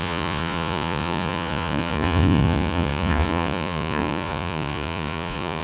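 Steady background hiss of room noise, with three brief clicks about two, three and four seconds in.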